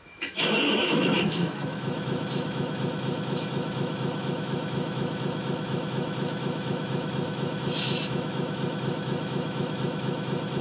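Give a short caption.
Servonaut sound module in an RC Scania R620 model truck playing a simulated truck diesel engine: a short burst and a brief pause.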